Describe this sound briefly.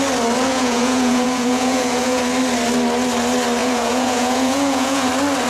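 Super stock diesel Dodge Ram pickup running at full throttle while pulling a weight-transfer sled.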